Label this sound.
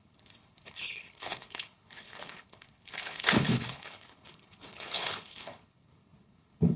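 plastic wrapping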